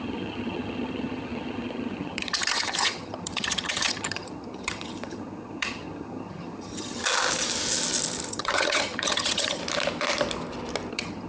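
A foil-lined plastic sachet of milk tea powder crinkling as it is handled and opened, starting about two seconds in, then a hiss of the powder being shaken out into a paper cup about seven seconds in, followed by more crinkling of the packet.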